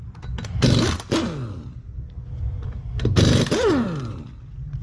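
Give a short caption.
Pneumatic impact wrench spinning off the wheel's lug nuts in five short bursts, each trailing off as the air motor winds down in pitch. Later come a few knocks and a scrape as the wheel is pulled off the hub.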